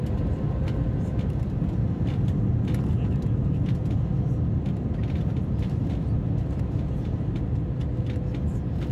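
Steady low rush of engine and airflow noise inside an Airbus A321's cabin on approach with flaps extended, with a faint steady hum over it.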